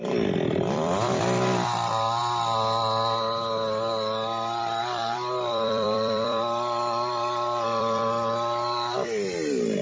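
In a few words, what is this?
chainsaw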